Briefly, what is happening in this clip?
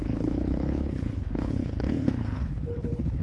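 Sport ATV engine idling steadily close by.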